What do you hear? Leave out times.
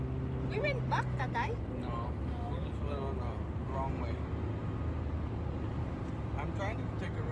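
Car cabin noise while driving at highway speed: a steady drone of engine and tyres on the road, heard from inside the car.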